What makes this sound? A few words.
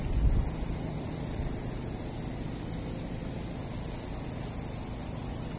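insects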